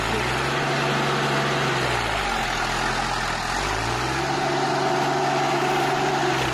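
Massey Ferguson 245 DI tractor's diesel engine working hard in deep mud with a rotary tiller. Its note drops twice and climbs back as the load comes on and eases.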